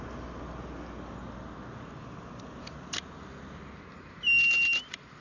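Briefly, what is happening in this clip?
Continuous wind buffeting the microphone.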